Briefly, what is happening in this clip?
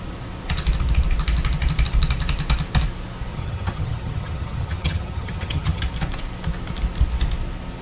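Typing on a computer keyboard.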